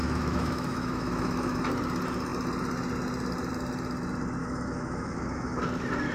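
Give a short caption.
Caterpillar E120B hydraulic excavator's diesel engine running steadily as it digs and swings.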